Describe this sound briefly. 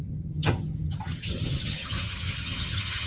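A push-button click.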